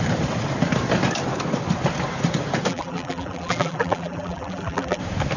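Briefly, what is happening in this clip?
Miniature 7¼-inch gauge Fairlie's Patent steam locomotive and its carriages running steadily along the track, with wheels clicking over the rail joints.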